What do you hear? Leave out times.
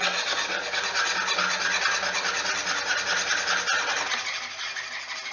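Flat hand file rasping in repeated strokes along the edge of a forged stainless-steel kunai blade. The tone of the rasping changes abruptly a few times.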